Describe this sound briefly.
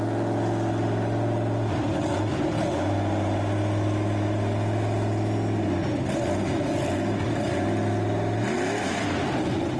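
Lifted mud truck's engine revving up and down repeatedly as the truck churns through deep muddy water on oversized tractor tires.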